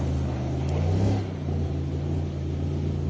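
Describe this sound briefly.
Pickup truck engine revving hard under load while it strains to pull a school bus out of a ditch on ice.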